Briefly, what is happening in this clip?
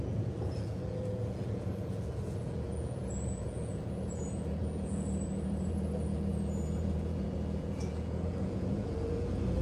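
Heard from inside a moving city bus: its engine and drivetrain run steadily with road noise.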